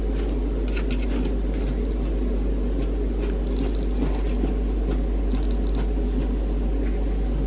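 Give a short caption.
A knife cutting through a slab of set marshmallow in a paper-lined tray, giving a few faint soft squishes and light taps, over a steady low background hum.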